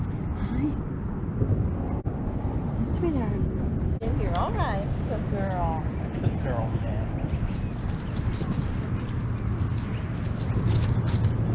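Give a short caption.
Wind and handling rumble on a dog-mounted action camera as the dog runs across grass.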